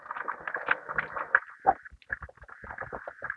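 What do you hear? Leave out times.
Melted beeswax and hot water pouring slowly from a stainless stockpot onto a cloth filter over a bucket.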